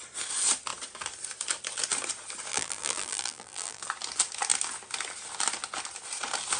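A white packaging bag crinkling and rustling as it is handled and slit open with a small knife: a continuous run of irregular crackles with some tearing.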